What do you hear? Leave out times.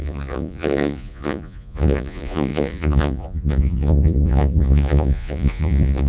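Wind rumbling on the microphone and water lapping at a small aluminium jon boat, with scattered sharp clicks and knocks from the rod and baitcasting reel being handled.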